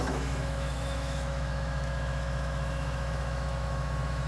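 Excavator's diesel engine running with a low, steady drone.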